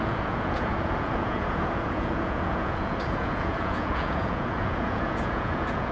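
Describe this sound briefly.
Steady outdoor background noise: an even hiss and low rumble with no clear single source, and a few faint ticks.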